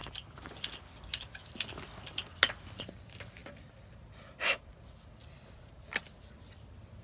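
Scattered light clicks and knocks of white plastic water pipe and fittings being handled at a socket-fusion pipe welder, with a short scrape about four and a half seconds in.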